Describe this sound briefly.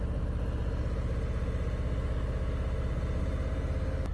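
2019 Harley-Davidson Low Rider's Milwaukee-Eight V-twin engine running at low road speed, heard from the rider's seat.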